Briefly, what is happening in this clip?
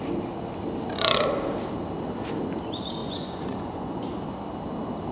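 Fallow deer buck giving its rutting groan.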